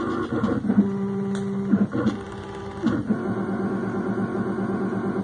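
Stepper motors of a DIY CNC router whining as the machine runs its automatic touch-plate zeroing sequence. The pitch shifts about once a second as it moves from one step to the next, with short clicks at each change.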